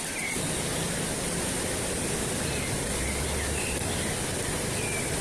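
Steady outdoor background hiss with a few faint, short bird chirps scattered through it.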